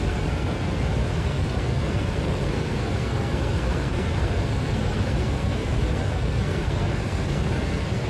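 Fast-flowing stream rushing over rocks in white-water rapids: a steady, even rush of water that does not change.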